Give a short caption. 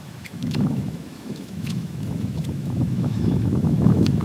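Wind buffeting the microphone in a low rumble, with a few faint crunches of snow being packed by hand into a gutted rabbit's body cavity.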